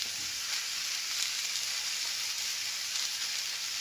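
Turkey sausage, mushrooms and vegetables frying in a pan with a steady sizzle as the sausage is crumbled in.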